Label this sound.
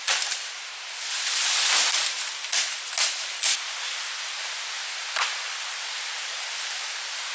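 knocking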